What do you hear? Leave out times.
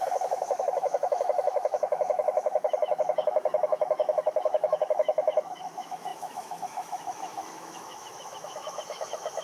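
Cane toads calling: long, steady trills of rapid pulses, low and purring, running almost without a break.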